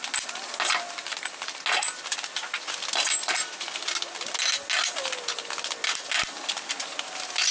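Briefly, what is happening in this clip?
Irregular metallic clinks and clanks as steel barbells and iron weight plates are knocked against and hung on steel wall-mounted storage pegs.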